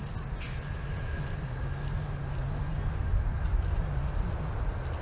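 Twin-engine jet airliner on its landing rollout just after touchdown: a steady low rumble of engines and rolling noise.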